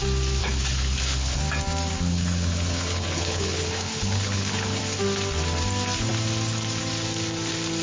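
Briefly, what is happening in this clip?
Ground meat, fried onion and cooked split peas sizzling in a frying pan while a plastic spatula stirs and scrapes them around the pan.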